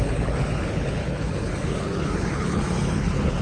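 Steady low rumble of road traffic passing nearby, with engine hum from passing vehicles.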